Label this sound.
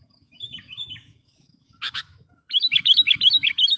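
bulbul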